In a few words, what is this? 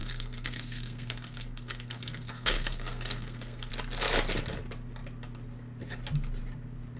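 foil wrapper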